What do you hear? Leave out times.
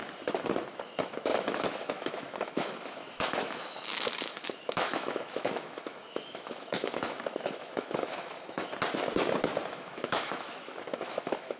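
Fireworks and firecrackers going off: many sharp bangs and crackles in quick, irregular succession, without a pause.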